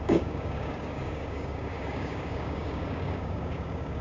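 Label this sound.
tow truck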